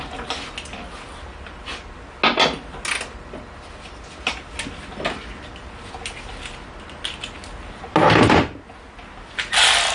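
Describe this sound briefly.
Pneumatic air ratchet undoing a bolt in short bursts.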